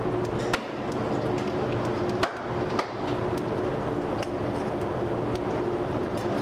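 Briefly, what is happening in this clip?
Chopped garlic and chillies frying in hot oil in a wok, a steady sizzle, with a few sharp clinks of a steel spoon against the steel plate and pan.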